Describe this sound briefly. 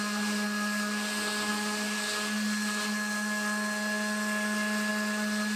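Milwaukee M12 Fuel brushless orbital detail sander running at its top speed of 14,000 orbits per minute. An 80-grit sheet is pressed onto painted plywood, stripping the paint. It gives a steady, even-pitched hum over a sanding hiss.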